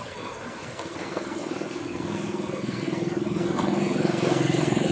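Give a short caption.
A small engine running steadily.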